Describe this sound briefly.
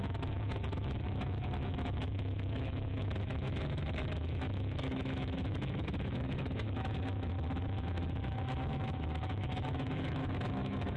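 Live rock band and crowd at an outdoor concert, recorded through an overloaded microphone so that everything runs together into a constant, heavily distorted bass-heavy rumble, with faint wavering voices above it.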